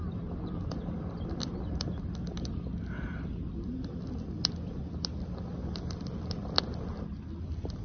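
Steady low outdoor rumble with a few sharp clicks spread through it and a short bird chirp about halfway through.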